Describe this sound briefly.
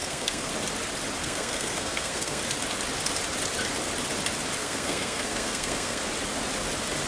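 Heavy rain falling steadily, a dense even hiss of downpour with faint crisp drop ticks scattered through it.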